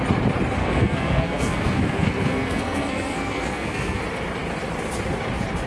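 A heavy vehicle's engine idling steadily.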